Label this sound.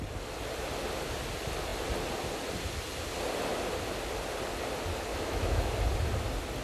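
rain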